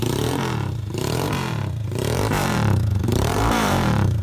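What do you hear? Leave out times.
Honda EX5 Class One engine with a 58 mm bore, running through an aftermarket exhaust and revved in quick, repeated throttle blips that rise and fall in pitch.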